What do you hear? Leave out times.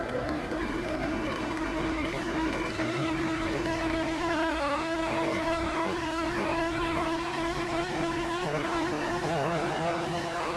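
1997 Honda CBR1100XX Super Blackbird's inline-four, fitted with an Akrapovic racing exhaust, accelerating hard at high speed.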